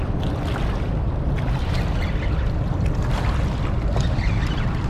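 Steady rush of river water, with a low rumble of wind buffeting the microphone.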